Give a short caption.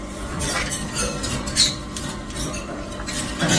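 Pyrrhura conures moving about a wire cage: scattered light clicks and metallic clinks of claws and beaks on the wire bars and hanging toys.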